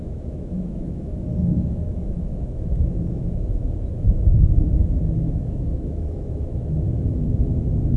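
Wind buffeting an outdoor microphone: a rough low rumble that swells and dips, with its strongest gust a little before the middle.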